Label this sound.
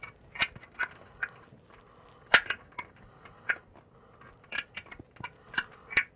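window blind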